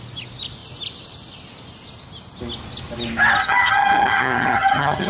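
A rooster crows once, a single call of nearly two seconds starting about halfway through.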